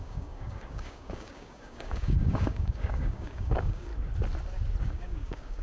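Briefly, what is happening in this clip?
Footsteps on a dirt trail, a person walking steadily downhill, with low gusts of wind rumbling on the microphone.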